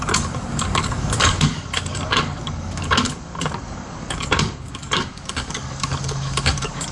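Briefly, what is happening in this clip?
Floor jack being worked to raise a car: a run of irregular metallic clicks and clanks.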